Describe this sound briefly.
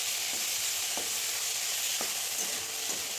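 Shredded cabbage and onion sizzling in hot oil in a metal wok.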